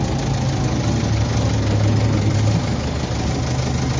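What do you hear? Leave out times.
Heavy farm-machine engine running steadily with a low, even drone.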